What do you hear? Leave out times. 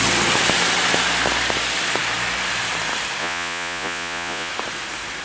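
A car drives through water on a flooded street.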